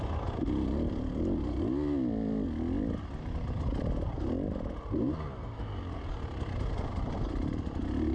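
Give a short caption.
Enduro motorcycle engine heard close up from the bike itself, revving as the throttle opens and closes, its pitch repeatedly rising and dropping, with rattle from the bike over rough ground.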